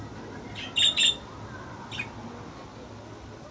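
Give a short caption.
Budgerigars giving short, sharp chirps.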